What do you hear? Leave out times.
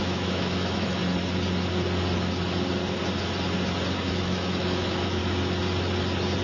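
Light propeller aircraft's engine and propeller droning steadily at climb power just after takeoff, heard inside the cockpit. The low engine hum and cabin hiss hold an even pitch and level throughout.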